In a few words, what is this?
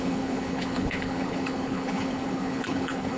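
computer keyboard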